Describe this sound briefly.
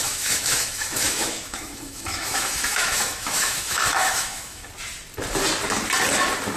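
Hands handling unboxed parts and packaging: hard plastic dashboard trim pieces clacking and knocking against each other and the box, with crinkling plastic wrap and cardboard being moved, and a few louder knocks.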